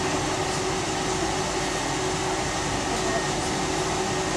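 Tram running along the line, heard on board: a steady rumble of wheels and drive with a constant hum.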